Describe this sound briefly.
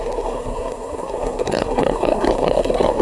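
Rattling and clattering from something loose in a handlebar-mounted GoPro Hero3 housing as a mountain bike rides over rough ground, which the rider thinks is a loose part in the camera housing.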